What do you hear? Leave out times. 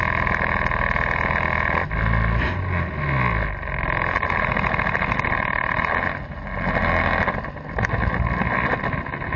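Spec Racer Ford race car's four-cylinder engine running at speed on track, heard from the nose of the car with heavy wind noise.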